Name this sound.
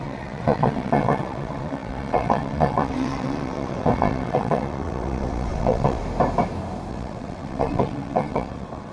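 passenger train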